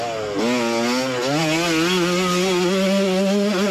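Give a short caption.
1985 Honda CR125 single-cylinder two-stroke engine being raced, its revs swinging up and down as the rider works the throttle and gears.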